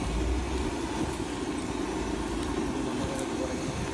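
Pentol frying in a street cart's deep fryer, the oil sizzling steadily as they are stirred, over a low steady rumble that is strongest in the first second.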